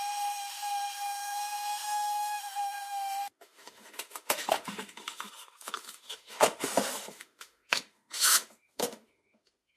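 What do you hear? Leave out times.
DeWalt random orbital sander running with a steady high whine while sanding a walnut cutting board.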